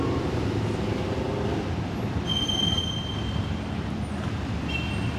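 Steady low rumble of city traffic, with a high thin squeal lasting about a second, two and a half seconds in, and a shorter, two-toned squeal a couple of seconds later.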